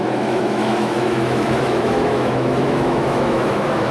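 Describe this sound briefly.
A pack of street stock race cars running hard together on a dirt oval, many engines blending into one steady, loud sound.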